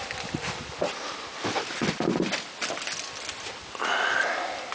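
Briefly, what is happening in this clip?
Footsteps crunching irregularly through dry fallen leaves, with scattered clicks and rustles.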